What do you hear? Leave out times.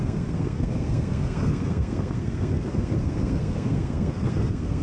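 Steady wind rush and road rumble from a car driving at highway speed, with wind buffeting the microphone.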